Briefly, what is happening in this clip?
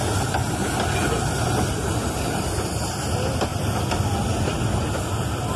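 A narrow-gauge passenger train drawing into the station and its coaches rolling past.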